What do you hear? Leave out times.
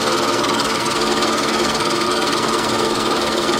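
Steady mechanical whirr and clatter of a film projector running, with constant tones over a hiss that never change; it is not the racing cars, since the 8 mm film has no sound of its own.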